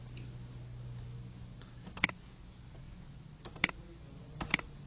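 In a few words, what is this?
computer mouse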